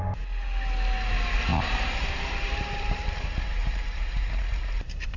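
Stryker eight-wheeled armoured vehicle driving: a low engine rumble with a steady whine that sags slightly in pitch, and one thump about one and a half seconds in. Near the end, a rapid string of gunshots begins.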